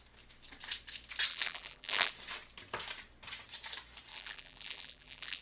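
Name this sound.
card pack wrapper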